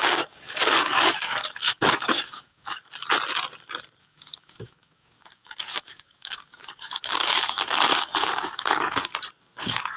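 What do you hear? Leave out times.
Plastic packaging crinkling and rustling in irregular bursts as a clear plastic bag and a plastic courier mailer are handled and torn open.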